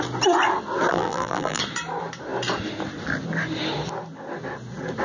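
A dog playing: one brief, high-pitched yip about half a second in, then a few light clicks and clinks.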